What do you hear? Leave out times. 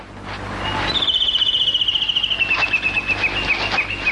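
A bird trilling.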